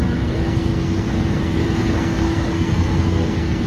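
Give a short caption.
Cars driving past on a street over a steady low hum.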